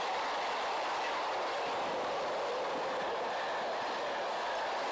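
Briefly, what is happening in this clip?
Freight train of flat wagons loaded with vans passing close by at speed.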